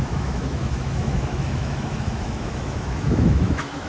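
Wind buffeting the phone microphone in a steady low rumble, over the noise of city street traffic, with a louder swell near the end.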